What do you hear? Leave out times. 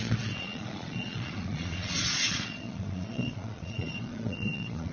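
Coach reversing alarm beeping steadily at one fixed pitch over the low running of the coach's diesel engine.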